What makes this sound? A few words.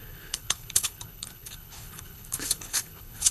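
knife parts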